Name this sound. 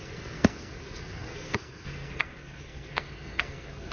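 chopper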